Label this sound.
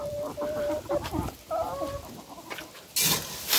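chicken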